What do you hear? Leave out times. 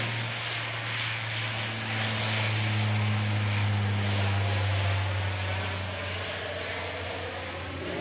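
Twin-turboprop airliner taking off.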